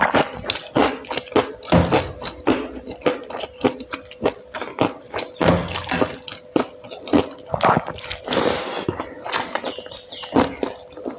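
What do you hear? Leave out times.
Close-miked chewing and crunching of a rice meal with crisp fried sides such as dry fish, eaten by hand.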